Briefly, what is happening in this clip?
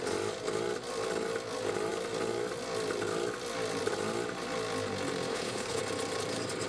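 Yamaha 3 hp single-cylinder outboard motor running in a test tank after repair.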